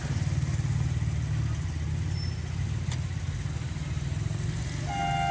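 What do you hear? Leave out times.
A steady low rumble.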